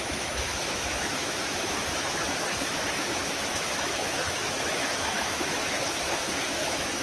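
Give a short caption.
Tropical rain falling steadily, an even hiss of drops.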